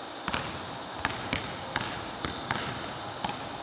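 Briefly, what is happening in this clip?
Basketball being dribbled on a hardwood gym floor, about ten bounces at an uneven pace over a steady background hiss.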